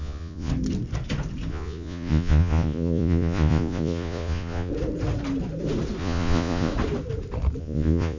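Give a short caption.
A flock of domestic pigeons cooing, many low, rolling coos overlapping and repeating.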